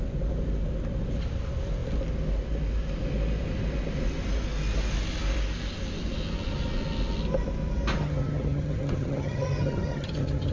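Wind rumbling on the microphone of a camera carried on a moving bicycle, with a steady hum underneath. A few faint wavering chirps come in the second half.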